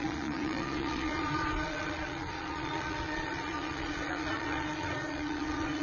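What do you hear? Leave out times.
Selexx Pal CNC router running: a steady spindle whine over a constant dense mechanical noise.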